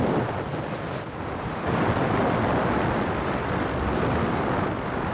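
Wind rushing and buffeting over a handheld phone's microphone on a moving motorcycle, a loud, even rumble and hiss that drowns out the engine and road noise beneath it.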